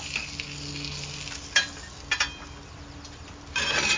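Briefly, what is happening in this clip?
Metal spatula scraping and clanking on a hot steel flat-top griddle while oil sizzles. There are several sharp scrapes.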